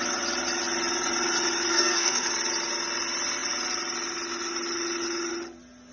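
Wood lathe spinning while a 10 mm spindle gouge hollows the end of the turning blank: a steady hiss of the cut over the lathe's hum. The cutting stops suddenly about five and a half seconds in, leaving only a faint hum.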